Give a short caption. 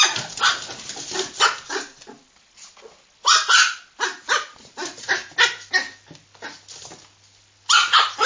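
Pinscher puppies barking and yipping in rapid bouts, with a few short pauses between them.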